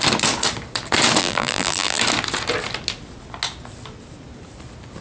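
Clear plastic protective sleeve crinkling as a tablet is handled and drawn out of it, in bursts over the first three seconds. Then it goes quiet apart from a single short click.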